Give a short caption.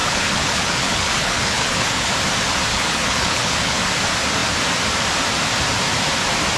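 Brandywine Falls, a waterfall spilling over a rock ledge, giving a steady, even rush of falling water.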